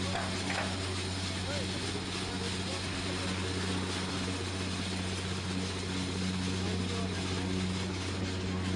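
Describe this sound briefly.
Steady engine drone with a low hum running throughout.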